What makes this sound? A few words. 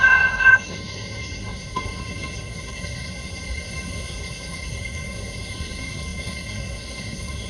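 crossing bell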